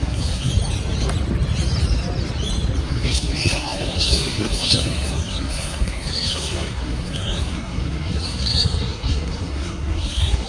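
Many birds chirping and calling together in the trees, dense short high calls over a steady low rumble.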